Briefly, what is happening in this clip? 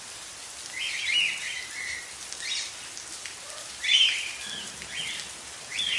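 Steady rain falling.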